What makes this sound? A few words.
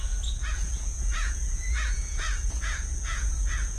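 crow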